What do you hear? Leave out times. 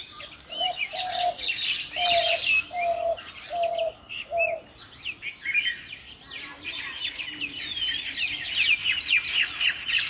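A chorus of small birds chirping and twittering.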